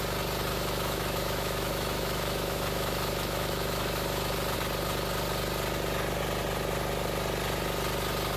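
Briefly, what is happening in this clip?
Rhinoceros XN08 mini excavator's engine running steadily. The engine runs fine, but the hydraulics build no pressure even with a newly fitted pressure relief valve, so nothing moves.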